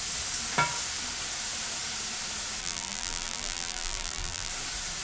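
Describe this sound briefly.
Chicken gizzards and onion sizzling steadily as they fry in a pot, stirred with a wooden spoon, with a few short knocks scattered through.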